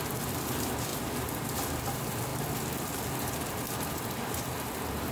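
Wooden spatula stirring and scraping rice around a wok, against a steady hiss.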